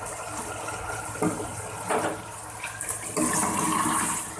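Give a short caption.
A spatula stirring vegetable pieces through wet masala in an aluminium pot: repeated wet, squelching strokes with sharp clicks of the spatula against the pot.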